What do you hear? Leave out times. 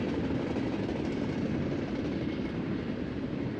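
Double-stack intermodal well cars rolling past: a steady rumble of steel wheels on rail with occasional clacks from the wheels.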